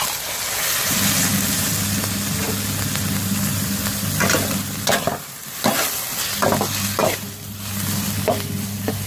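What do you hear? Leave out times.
Shrimp and chili paste sizzling in a metal wok as they are stir-fried, with a metal spatula scraping and clinking against the pan many times.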